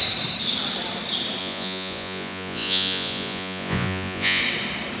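Basketball game sounds in a gym: several short high-pitched squeaks, typical of sneakers on a hardwood court, and a single dull thud about three and a half seconds in, over steady hall background noise.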